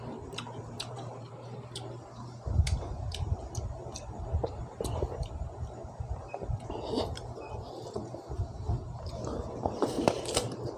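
Close-up wet chewing and mouth clicks of a person eating green mango dipped in shrimp paste, with louder bite sounds clustered about nine and a half seconds in.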